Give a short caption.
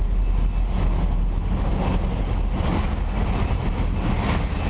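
Skydiving jump plane's engine and propeller drone, loud and steady, heard from inside the cabin with wind rushing in through the open jump door.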